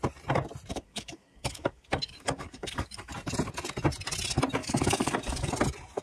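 Cast-iron Bell & Gossett 100 series pump body being handled on a countertop: a string of knocks and clicks, with scraping from about three and a half seconds in.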